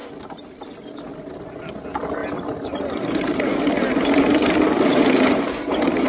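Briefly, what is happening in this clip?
Homebuilt wooden tank driving on pavement: its two NPC Black Max electric motors drone under power while the wooden-slat tracks roll over the road.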